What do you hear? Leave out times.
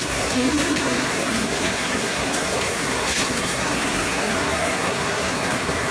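Water running steadily into the tub of a small semi-automatic washing machine (tanquinho) as it fills.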